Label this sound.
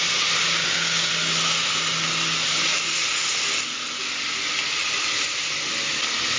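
sizzling meat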